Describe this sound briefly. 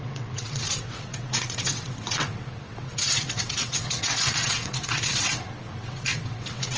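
Aluminium foil wrapper crinkling and short sharp clicks as a milk chocolate bar is snapped apart and its pieces pressed into place on the foil, over a low steady hum.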